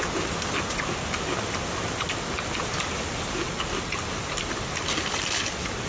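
Eating sounds: scattered soft clicks and smacks as fish and rice are picked apart by hand and chewed, with a sharper click about five and a half seconds in, over a steady background hiss.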